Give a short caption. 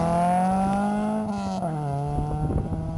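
Nissan Sunny GTI's 2.0-litre four-cylinder exhaust as the car accelerates away hard.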